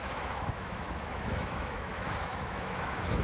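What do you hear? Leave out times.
EMR Intercity diesel passenger train approaching and passing close by.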